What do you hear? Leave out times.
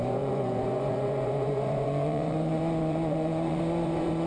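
Onboard sound of a Subaru's flat-four engine at full throttle on a race track, with wind and tyre noise.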